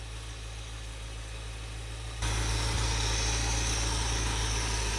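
1962 Plymouth's 361 V8 idling steadily, its idle made smooth by freshly adjusted timing and idle mixture screws. The engine sound gets louder about two and a half seconds in.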